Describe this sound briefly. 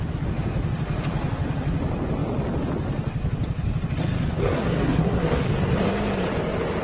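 Honda CBR250 motorcycle engine running while riding, heard with heavy wind rush on the microphone. The engine note rises as the bike accelerates and drops back at each gear change, several times over.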